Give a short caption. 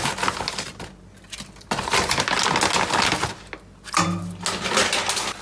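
Water poured from a large plastic bottle into a stainless-steel stockpot.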